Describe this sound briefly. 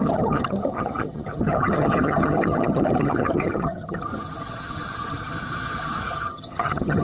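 Scuba diver breathing through a regulator underwater. Long bubbly exhalations alternate with shorter hissing inhalations, three breaths in all.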